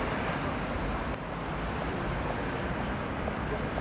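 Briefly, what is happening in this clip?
Busy road traffic passing on a wet street: a steady wash of tyre hiss and engine noise from cars and vans.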